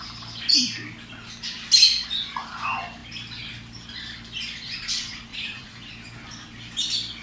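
Parrot squawking in short shrill calls, a few seconds apart, the loudest about one and a half seconds in.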